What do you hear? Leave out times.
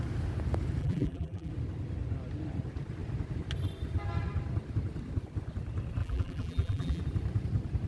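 Steady low rumble of road traffic outdoors.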